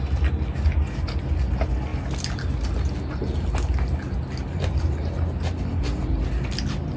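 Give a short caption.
Close-miked eating sounds: wet chewing, lip smacks and mouth clicks as naan dipped in masala chaap curry is eaten by hand, with some tearing of naan, over a steady low hum.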